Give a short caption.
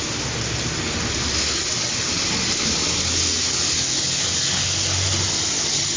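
Chopped tomatoes sizzling in hot oil and onion-spice masala in an aluminium karahi.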